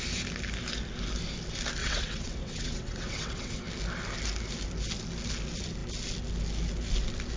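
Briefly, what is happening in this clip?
Plastic cling film crinkling and crackling as it is pulled and crumpled over a face, a dense run of short crackles.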